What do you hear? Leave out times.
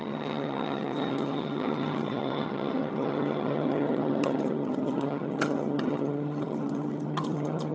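Pickleball rally.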